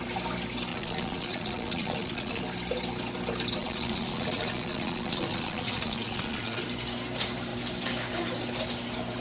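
Aquarium filter running: a steady trickle of water over a low hum.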